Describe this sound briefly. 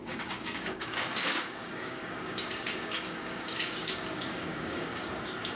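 Water running from a kitchen faucet into a sink.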